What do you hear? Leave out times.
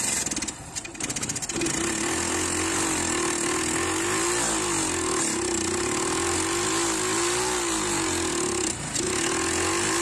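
Motorcycle engine running while carburettor cleaner spray is fed into the carburettor, its revs rising and falling as the throttle is worked.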